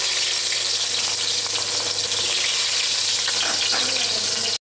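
Ginger-garlic paste sizzling in hot oil in a stainless steel pot, a steady frying hiss. The sound cuts off suddenly near the end.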